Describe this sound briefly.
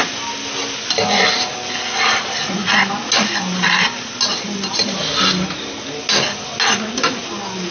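A spoon stirring sliced okra and vegetables in a pot on the stove, scraping and clacking against the pot at irregular intervals over a low sizzle.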